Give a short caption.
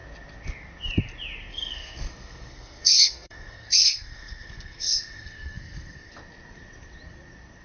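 Female papa-capim seedeater calling: short series of quick descending chirps come several times, with three louder, sharp single calls among them. Soft thumps and flutters come from the bird hopping about its cage.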